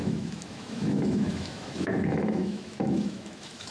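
Low, muffled thumps and rumbling, starting suddenly about once a second.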